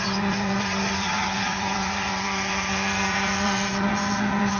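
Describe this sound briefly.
Grass chopper driven by a 1 hp electric motor, running with a steady loud hum while chopping elephant grass fed in by hand.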